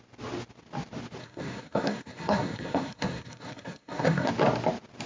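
Screwdriver backing out the rear screws of a Digitech 2120 rack unit's case, with hand handling: irregular small clicks and scrapes, a sharper click about two and a half seconds in and a brief flurry of rattles near the end.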